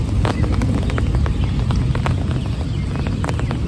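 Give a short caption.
Scattered raindrops ticking and pattering irregularly on nearby surfaces over a steady low rumble.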